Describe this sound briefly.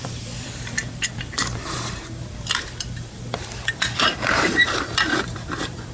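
Scattered light clicks and taps of small toy cars being handled and set down on a paper race-track mat, over a faint steady low hum.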